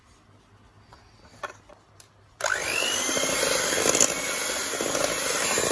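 Borosil electric hand mixer switched on about two-thirds of the way in, its motor whining up in pitch and then running steadily as the beaters cream butter and powdered sugar in a steel bowl. Before it starts, a few faint knocks.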